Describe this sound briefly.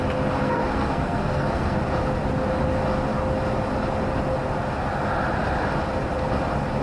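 Steady engine and road noise heard inside the cab of a vehicle cruising on a motorway, with a constant low hum running through it.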